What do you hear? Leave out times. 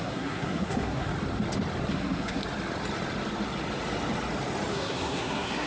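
City road traffic heard from a moving car: a steady run of engine and tyre noise, with a minibus driving alongside.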